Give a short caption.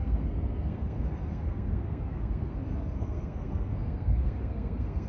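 Outdoor ambience.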